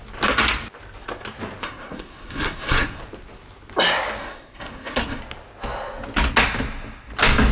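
A series of about six sharp knocks and thuds, spaced irregularly a second or so apart.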